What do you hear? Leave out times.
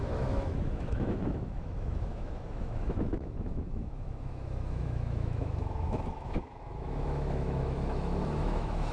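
Yamaha NMAX scooter under way: its single-cylinder engine gives a steady low hum under wind noise on the camera microphone.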